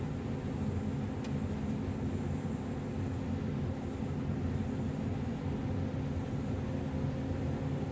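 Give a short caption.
Steady drone of a combine running and harvesting corn, heard from inside the cab.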